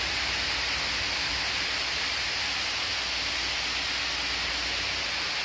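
Steady, even hiss with a faint low hum beneath it; nothing starts, stops or changes.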